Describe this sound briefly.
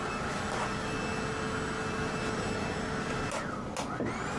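A hair dryer that has been submerged in water runs steadily with a faint whine.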